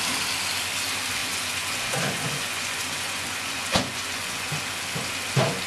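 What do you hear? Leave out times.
Shimeji mushrooms and ground meat sizzling steadily in a frying pan, with a few knocks of the spatula against the pan.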